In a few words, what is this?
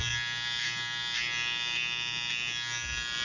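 electric trimmer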